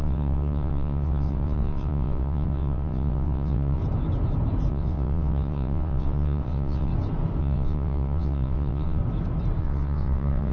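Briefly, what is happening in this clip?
Steady road and tyre noise with a low engine drone, heard from inside a car's cabin while driving on a highway.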